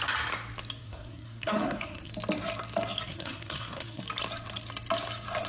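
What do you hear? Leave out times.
Whole spices (cinnamon, cloves and cardamom) frying in hot oil in a pan, sizzling, with a spatula stirring, scraping and clicking against the pan.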